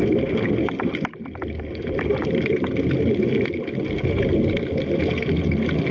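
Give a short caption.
Muffled underwater bubbling and gurgling as picked up by a camera below the surface, dense and continuous.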